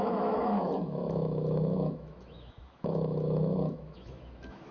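A bear roaring twice: a long roar that ends about two seconds in, then a shorter one about three seconds in.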